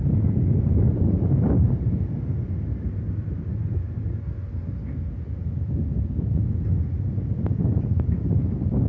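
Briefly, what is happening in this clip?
Wind buffeting the microphone over a low, steady rumble from a boat at sea.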